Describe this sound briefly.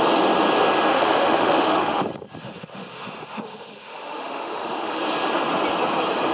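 Airliner engine noise, a loud, even roar.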